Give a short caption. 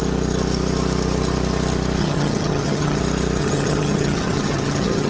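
Yard Machines front-tine rototiller's small gasoline engine running steadily at an even speed as its tines dig through the soil.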